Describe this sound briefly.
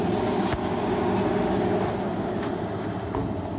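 Steady hum of refrigerated glass-door drink coolers, their compressors and fans running.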